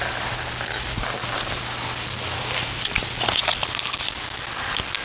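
Scattered light clicks and rustles of close handling, with a brief high tinkling about a second in, over a faint steady low hum.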